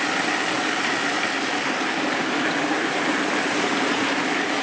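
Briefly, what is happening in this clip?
Marx 1666 toy steam locomotive running steadily on tinplate track, its electric motor and wheels making a continuous whirring clatter, heard close up from a car coupled right behind the tender.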